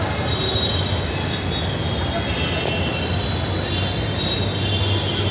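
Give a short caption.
Outdoor ambience.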